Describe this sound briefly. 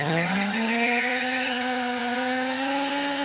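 2005 Kawasaki ZX-6R 636's inline-four engine through a Jardine aftermarket exhaust, revved hard during a rear-tyre burnout.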